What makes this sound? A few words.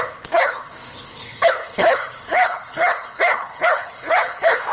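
dog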